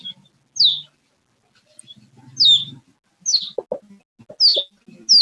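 A bird chirping faintly: six short high chirps, each falling in pitch, about one a second.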